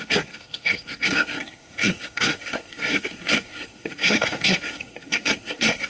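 Knife blade scraping a coconut's shell in short repeated strokes, about two a second.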